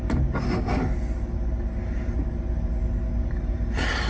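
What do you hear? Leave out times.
Handling noise.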